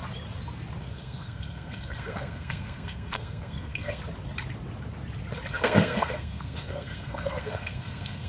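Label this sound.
water splashing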